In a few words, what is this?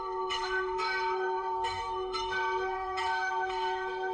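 church bell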